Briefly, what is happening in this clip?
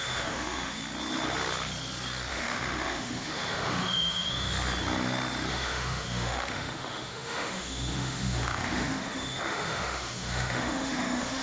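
A 700-size radio-controlled helicopter in flight. The rotor noise beats steadily under a high whine, and the rotor sound swells and fades as it manoeuvres.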